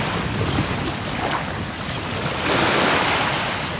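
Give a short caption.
Small waves washing in at the water's edge.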